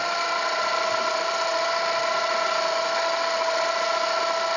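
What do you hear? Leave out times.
The kayak launcher's electric winch motor whines steadily as it hauls the loaded kayak cradle up the track.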